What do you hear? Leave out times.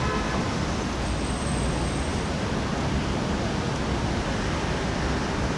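Steady outdoor city hum of distant traffic.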